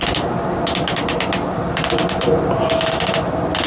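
Twist-up highlighter pen (MAC Prep + Prime Highlighter) being wound: short runs of rapid ratchet clicks about once a second as the base is turned. This is the pen being primed, many turns needed to push the product up to the brush tip.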